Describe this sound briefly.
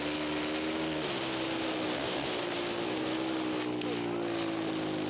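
Suzuki LTR 450 quad's single-cylinder four-stroke engine running at racing speed, heard close up, its pitch wavering up and down with the throttle.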